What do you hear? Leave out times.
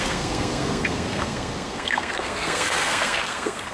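Ocean surf breaking against a seawall and washing back, rising and falling in slow swells, with calmer stretches between the bigger waves.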